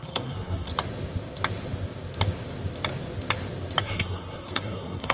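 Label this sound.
computer mouse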